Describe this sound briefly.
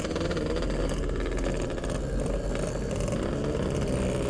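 Two-stroke motorcycle engine under way in traffic, revving up through the gears.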